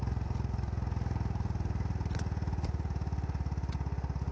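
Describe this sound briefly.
Royal Enfield Bullet's single-cylinder engine running under the rider, an even, rapid beat.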